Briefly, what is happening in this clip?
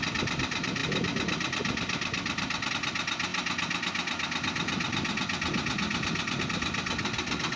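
Diesel engines of two Caterpillar tracked excavators running steadily under working load while they dig and swing rock.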